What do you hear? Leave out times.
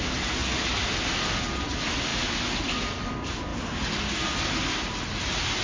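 Curtain of water drops from the Osaka water clock's computer-controlled nozzles falling and splattering into the basin below.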